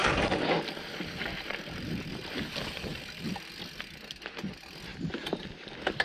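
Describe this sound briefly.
A mountain bike ridden over a rough dirt trail, with irregular knocks and clatter from the bike over the ground.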